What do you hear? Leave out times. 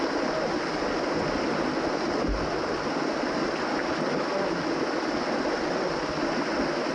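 A thin waterfall pouring onto a pool's surface right in front of the microphone: a steady splashing rush.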